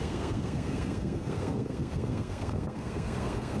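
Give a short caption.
Vintage New York City subway cars roll along an elevated station track with a steady, loud rumble and wheels clicking over rail joints.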